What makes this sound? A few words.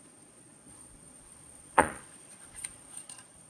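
valve body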